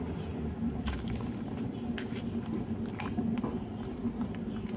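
Chicken boiling in a steel pot of water: a steady low bubbling with a few light clicks, the sharpest about three seconds in.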